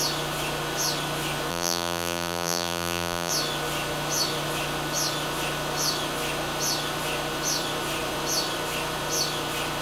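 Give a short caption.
HTS DC induction heating machine running, its electric drive motor spinning the aluminum billet in the superconducting magnet's field.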